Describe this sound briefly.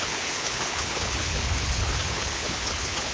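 Steady rain falling.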